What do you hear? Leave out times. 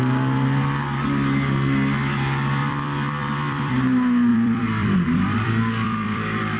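Ducati 1199 Panigale's 1198 cc Superquadro V-twin at racing speed on track.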